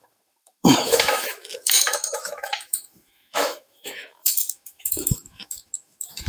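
Metal hand tools clinking and clattering while bolts on the motorcycle are tightened: a string of irregular knocks and rattles, the loudest a jumbled clatter about half a second in.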